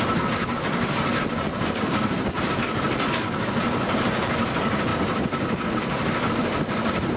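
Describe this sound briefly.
A train running steadily along the track, heard from the locomotive cab: a constant rumble of wheels on rail with a steady high-pitched whine and scattered clicks of wheels crossing rail joints.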